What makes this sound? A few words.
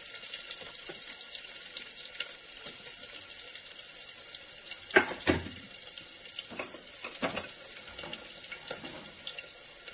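kitchen utensils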